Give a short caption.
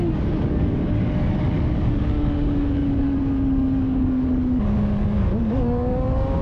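Sport motorcycle engine heard from the rider's seat while under way.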